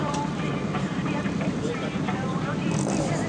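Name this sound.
car engine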